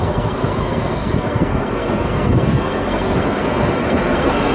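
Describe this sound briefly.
Siemens Desiro diesel railcar passing close by.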